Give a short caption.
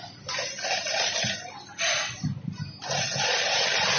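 Fabric rustling and sliding across a sewing table as it is arranged under a sewing machine's presser foot.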